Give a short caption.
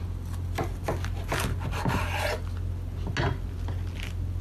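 A kitchen knife sawing through a rice-paper spring roll of raw carrot, cucumber and lettuce on a wooden cutting board: a couple of light taps.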